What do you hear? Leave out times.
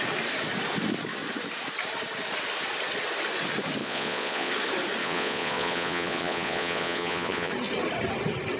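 Steady trickling of running water from a small stream, with a few faint knocks.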